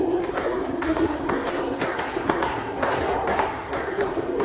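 Table tennis rally: a quick, even run of sharp ball clicks, about four a second, as the celluloid ball alternately bounces on the table and is struck by the paddles, one of them with pimpled rubber.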